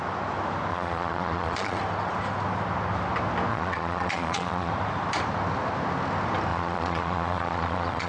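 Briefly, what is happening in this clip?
Irregular metallic clicks and clanks from the hand-crank and controls of a Ransomes MG5 crawler's petrol engine as it is worked by hand for a cold start, the engine not yet running. A steady hiss sits under the clicks.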